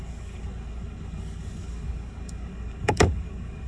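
Car engine idling with a steady low hum. A couple of sharp clicks come about three seconds in.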